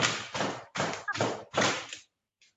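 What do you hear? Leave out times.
A person hopping in place, miming jumping rope.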